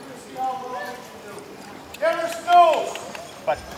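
Hooves of a team of Belgian draft horses clopping on dirt as the team pulls a cross-haul rope to roll a log up a log deck, with men's voices calling out, loudest a little past the halfway point.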